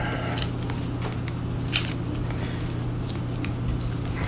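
Hands pressing a replacement screen down onto an iPhone 8 Plus frame to seat it in its adhesive: a few short sharp clicks and some soft rustling, over a steady low hum.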